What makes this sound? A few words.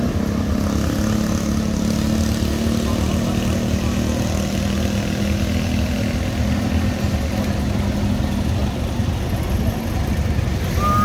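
tractor engine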